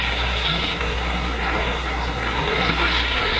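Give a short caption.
Farm tractor pulling a corn chopper, both running steadily as it harvests field corn: an even, unbroken engine and machine drone.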